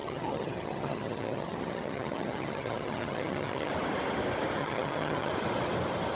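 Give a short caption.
Shallow surf washing up and back over a sandy beach: a continuous rushing wash of water and foam that swells a little as waves run in.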